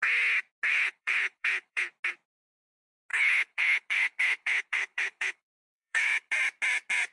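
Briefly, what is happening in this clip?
Philippine duck (Philippine mallard) quacking in repeated runs of rapid quacks.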